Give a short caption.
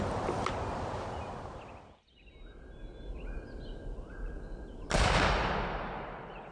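Four shots from a .54-calibre Greene twist-barrel percussion rifle firing black powder.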